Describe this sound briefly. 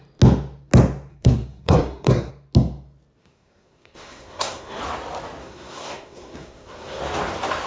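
A hand tool striking the old wooden floor joists and the packed soil around them in quick, irregular sharp blows, a couple of dozen in all.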